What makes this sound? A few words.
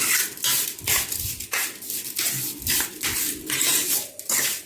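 spoon in bowl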